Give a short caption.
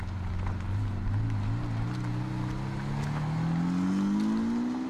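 Lamborghini Aventador SVJ's naturally aspirated V12 running at low revs.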